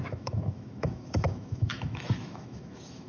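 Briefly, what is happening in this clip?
Typing on a computer keyboard: about a dozen sharp keystroke clicks with uneven gaps between them.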